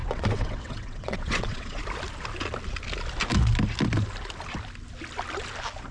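Irregular knocks, clicks and rustling from gear being handled aboard a fishing kayak, over a low rumble, with one heavier thump about three and a half seconds in.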